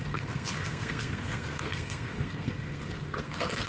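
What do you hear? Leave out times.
A Pembroke Welsh corgi and another dog biting, tearing and crunching the leaves of a raw cabbage.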